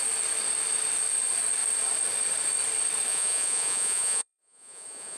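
AH-64 Apache helicopter running, a steady high turbine whine over constant engine noise. The sound cuts off abruptly about four seconds in and comes back quieter.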